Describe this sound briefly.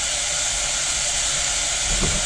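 Beef slices sizzling steadily as they fry in sesame oil in a pot over low heat.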